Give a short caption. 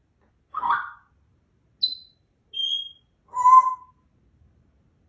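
African grey parrot calling: a short harsh call, two brief high whistles, another call.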